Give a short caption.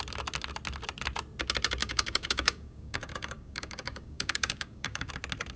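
Continuous fast typing on a SteelSeries Apex Pro keyboard with linear OmniPoint analog switches: a dense stream of key presses.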